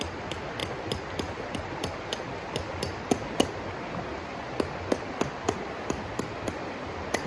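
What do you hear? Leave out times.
Shallow river flowing steadily.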